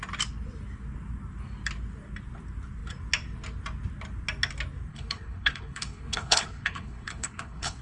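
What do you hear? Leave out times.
Hand tools working on the bare Ford 302 V8 engine.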